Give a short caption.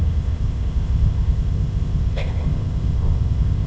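Steady low rumble of a coach bus driving on the road, heard from inside the passenger cabin.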